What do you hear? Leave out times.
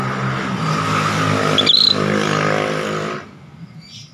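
Caged scaly-breasted bulbul (cucak bersisik) giving short, sharp chirps.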